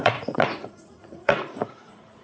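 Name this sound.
mitre saw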